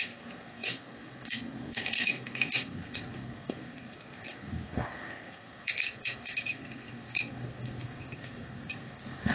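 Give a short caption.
Lego bricks being handled and pressed together: faint, scattered sharp clicks and small clatters at irregular intervals, with quiet gaps between them.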